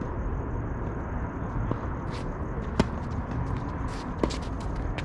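Tennis rally: a few sharp racket-on-ball hits roughly a second apart, the loudest about three seconds in, with shoe scuffs and footsteps on the court over steady outdoor background noise.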